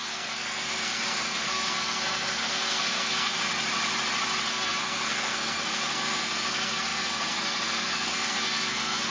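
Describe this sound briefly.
Cummins diesel engine of a 250 kVA generator set running at constant speed while carrying electrical load, about 79 A per phase on the panel, a steady loud drone.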